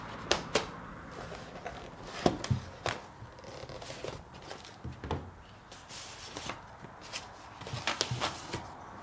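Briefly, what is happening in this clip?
Paper handling: a card document folder being opened and sheets of paper lifted out, with soft, irregular rustles and light taps of paper against the folder and table.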